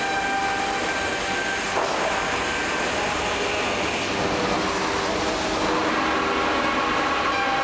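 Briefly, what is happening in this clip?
HOMAG CNC woodworking machining center running: a steady whine made up of several tones.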